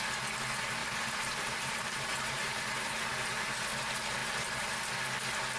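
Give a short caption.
Honey-soy marinade bubbling and sizzling in a frying pan around beef skewers: a steady crackling hiss with small pops.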